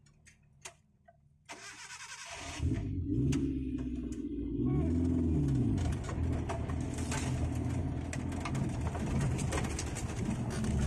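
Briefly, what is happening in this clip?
Off-road 4x4's engine revving up and down in bursts as it crawls over rough trail, with scattered knocks.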